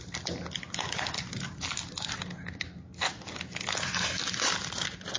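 Foil wrapper of a Pokémon trading-card booster pack crinkling in the hands as it is opened: a run of quick crackles, denser about three and a half seconds in.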